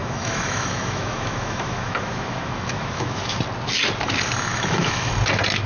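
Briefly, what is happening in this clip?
A few sharp metallic clacks and knocks from a manual butt-fusion machine for polyethylene pipe as it is handled.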